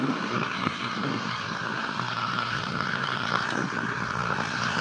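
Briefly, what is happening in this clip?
Electric light aircraft flying past.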